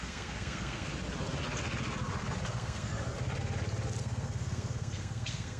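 A motor engine running steadily, growing louder about three seconds in and easing off near the end, with a few faint clicks.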